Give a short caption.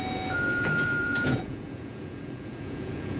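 Taipei Metro C371 train at a station: repeated door-warning beeps.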